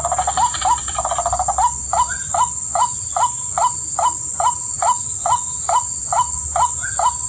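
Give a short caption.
White-breasted waterhen call used as a lure.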